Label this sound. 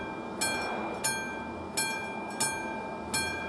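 crossing bell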